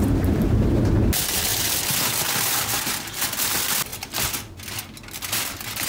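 Aluminium foil crinkling and rustling as hands press it down over a baking dish, starting suddenly about a second in and thinning to a few faint rustles near the end.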